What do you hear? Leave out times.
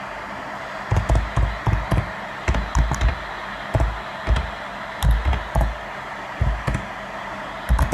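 Typing on a computer keyboard: irregular runs of key clicks with short pauses between words and lines.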